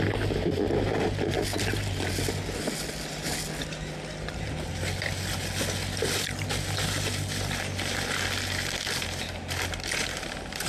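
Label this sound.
motor hum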